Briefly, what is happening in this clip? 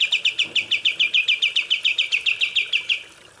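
A kapas tembak bulbul singing in repeated phrases of rapid chattering notes.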